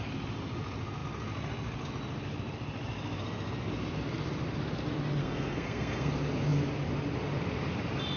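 Steady road traffic noise: a low engine rumble with a constant wash of noise, and a short high tone near the end.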